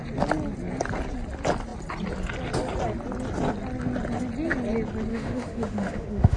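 Indistinct chatter of several people talking, with a few short sharp taps scattered through it; the loudest taps come near the end.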